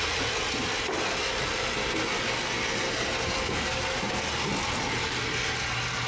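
Steady hiss of background room noise with a faint low hum that fades in and out, and a few light clicks.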